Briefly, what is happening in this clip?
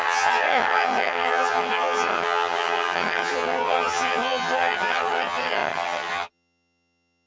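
Ballpark crowd and players cheering and yelling over each other after a walk-off win.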